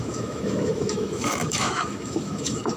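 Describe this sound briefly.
A kitchen knife slicing through crisp leafy-green stalks onto a plastic cutting board.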